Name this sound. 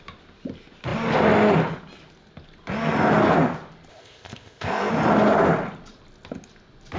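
stick blender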